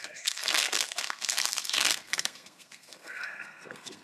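Foil wrapper of a 1992 Donruss baseball card pack being torn open and crinkled by gloved hands. The dense crackling lasts about two and a half seconds, then turns quieter and sparser as the cards come out.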